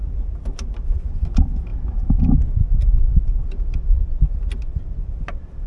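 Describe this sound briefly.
Scattered metallic clicks, taps and scrapes of a hand tool tightening a hose clamp on a skid steer's small turbocharger, over a low steady rumble.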